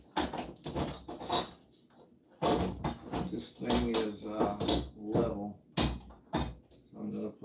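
A man speaking indistinctly, broken by a few sharp knocks.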